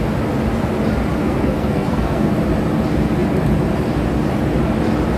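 Escalator running, a steady low mechanical rumble with an even hum.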